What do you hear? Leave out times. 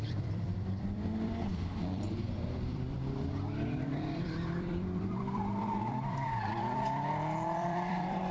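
Nissan 240SX drifting: the engine revs up and falls back again and again as the car slides.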